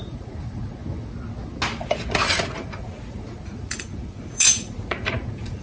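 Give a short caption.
Light metallic clicks and clinks of an aluminium Bialetti Moka Express stovetop espresso maker being handled and taken apart, its parts knocking against each other and a stainless steel sink.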